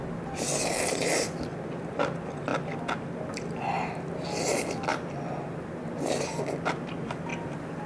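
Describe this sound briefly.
A person slurping noodles from a bowl of malatang.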